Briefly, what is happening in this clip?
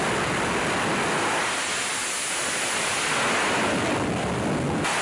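Steady rushing roar of jet engines on an aircraft carrier's flight deck.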